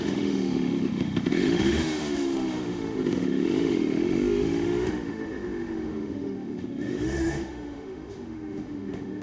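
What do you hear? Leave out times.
Yamaha RX 100's two-stroke single-cylinder engine running and being revved up and down repeatedly, its note rising and falling with each blip of the throttle. Its carburettor and spark plug have just been cleaned to cure a persistent misfire, and its silencer still has the baffle mesh fitted.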